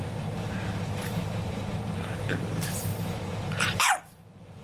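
French bulldog puppy grumbling in a low, steady growl, then giving one sharp bark that falls in pitch about four seconds in, after which the growl stops.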